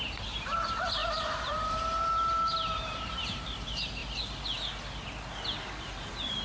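A rooster crows once, a call of about three seconds starting about half a second in, wavering at first and then held, over steady chirping of small songbirds.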